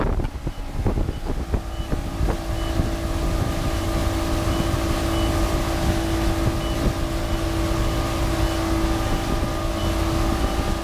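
Motorboat running fast under power, its engine settling to a steady pitch about one and a half seconds in, with wind and rushing water around it.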